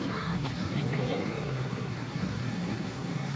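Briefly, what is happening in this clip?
A procession of many motorcycles and scooters riding past at low speed, their engines making a continuous mixed drone. Individual bikes swell and fade as they go by.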